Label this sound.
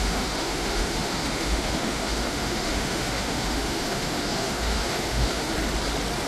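stream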